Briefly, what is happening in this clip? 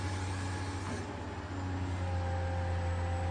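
Hydraulic RC excavator's pump running steadily under load as the arm and bucket move, a low hum with a few held whining tones that shift as the controls change.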